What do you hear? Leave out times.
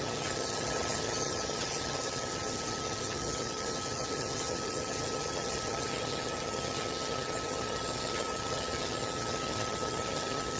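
Gravity-feed compressed-air spray gun hissing steadily as it sprays paint, with a thin steady high tone running underneath.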